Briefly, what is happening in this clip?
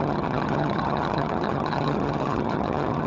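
Steady, loud rush of wind over a bike-mounted action camera's microphone, with road noise, on a fast road-bike descent.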